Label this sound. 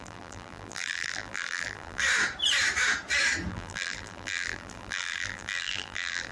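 crow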